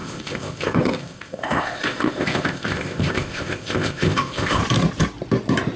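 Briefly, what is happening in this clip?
Phillips screwdriver working the screws of a desktop PC's CPU heatsink fan: irregular clicks, taps and metal scraping inside the steel case, with a few louder knocks.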